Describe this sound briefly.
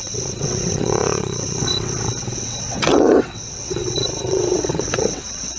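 Lions growling at a kill.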